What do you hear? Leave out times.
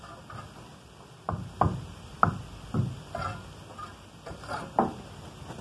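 Steel mason's trowel scraping and tapping on brick and mortar while building a brick vault.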